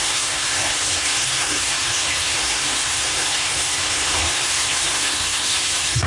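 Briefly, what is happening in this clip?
Mini hamburger patties sizzling steadily in a frying pan.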